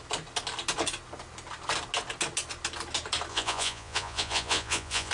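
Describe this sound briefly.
Typing on a computer keyboard.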